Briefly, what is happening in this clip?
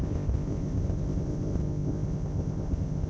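Motor vehicle engine running while under way, heard from aboard.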